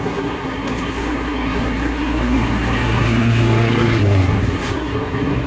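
Street traffic with a motor vehicle going past: a low engine rumble swells to its loudest about three and a half seconds in, then fades.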